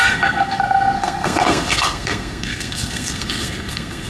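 A zinc-alloy pin badge clinks against a hard surface with a short metallic ring that fades over about a second, followed by light clicks and rustling as it and its packaging are handled.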